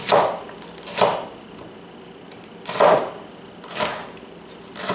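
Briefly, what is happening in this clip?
Kitchen knife slicing stacked red bell pepper into thin strips on a wooden cutting board.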